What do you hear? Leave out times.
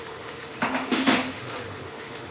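Mutton and sliced onions sizzling in hot oil in an open aluminium pressure cooker.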